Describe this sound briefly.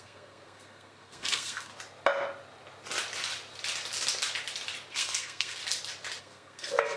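Kitchen clatter of dishes and pots being handled.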